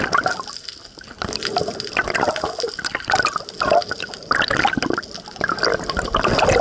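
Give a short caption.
Water sloshing and gurgling around a camera held underwater.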